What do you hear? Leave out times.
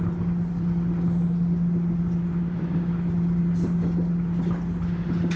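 Subway train running steadily at speed, heard from inside the car: a loud, constant low hum over a rumble, with scattered light clicks and rattles.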